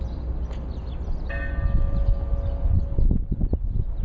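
An Orthodox church bell is struck about one and a half seconds in and rings with several overlapping tones for about a second and a half before dying away. A steady low rumble runs underneath, and a few sharp knocks come near the end.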